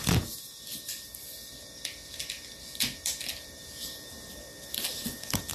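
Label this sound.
knocks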